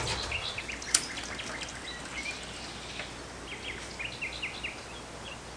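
Woodland birds singing: repeated short chirps and quick trills in clusters, over a steady outdoor background hiss, with one sharp click about a second in.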